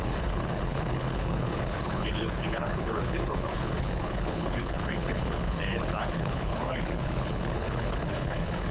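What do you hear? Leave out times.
Steady flight-deck noise in a Boeing 777 cockpit.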